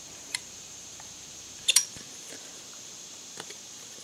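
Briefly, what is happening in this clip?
Light clicks and knocks of a small cast-metal updraft carburetor and its parts being handled on a wooden workbench as the carburetor body is worked apart at its gasket. There are a handful of separate clicks.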